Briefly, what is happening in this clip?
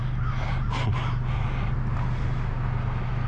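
Steady low hum of an idling vehicle engine.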